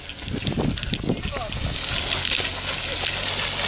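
Nissan Xterra's engine running steadily as the SUV drives slowly up a muddy dirt road, with faint voices in the first second and a half and a sharp click about three seconds in.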